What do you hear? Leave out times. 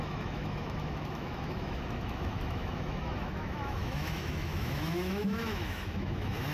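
Street traffic: motor vehicle engines passing close by, their pitch rising and falling as they speed up and slow down.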